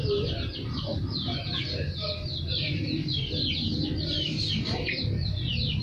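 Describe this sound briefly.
Small birds chirping: many short, high, falling chirps overlapping densely.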